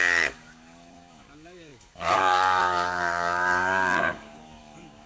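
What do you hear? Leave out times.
Cattle mooing.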